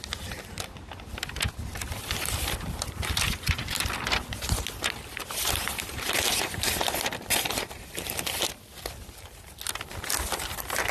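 Sheets of paper rustling and crinkling as they are handled and leafed through close to the microphone, in irregular short bursts.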